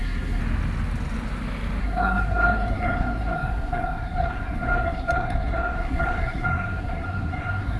Deyang Rd., Jiaoxi Township - Trains traveling through
Traffic Sound, In the railway level crossing, Trains traveling through
Sony PCM D50+ Soundman OKM II